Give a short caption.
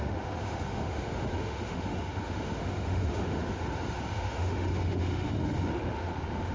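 Freight train of flatcars rolling slowly past, with irregular clanks and knocks from the cars over a steady low drone.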